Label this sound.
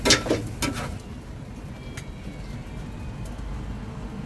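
kitchen utensils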